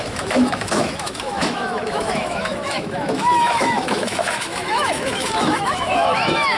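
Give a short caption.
Armoured melee combat: rattan weapons knocking against shields and armour in quick, irregular blows, with fighters and onlookers shouting.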